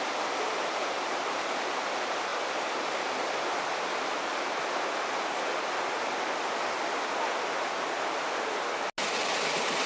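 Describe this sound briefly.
Mountain stream water rushing and splashing over rocks in a small waterfall cascade.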